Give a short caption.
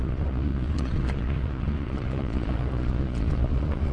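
Wind buffeting the microphone.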